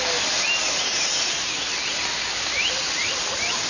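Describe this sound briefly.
Handheld fountain sparklers hissing as they are carried close past.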